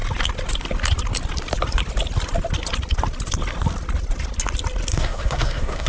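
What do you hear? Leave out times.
Close-miked eating sounds: chewing and wet lip-smacking, a dense run of irregular mouth clicks and smacks as pizza and chicken are bitten and chewed.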